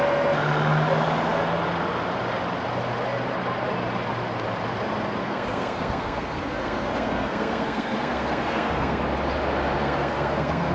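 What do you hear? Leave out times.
Engines running from a mobile crane and street traffic.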